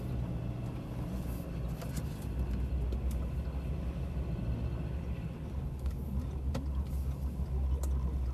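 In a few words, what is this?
car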